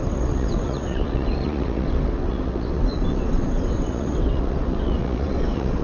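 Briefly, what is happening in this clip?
Outdoor riverside ambience: a steady low rushing noise.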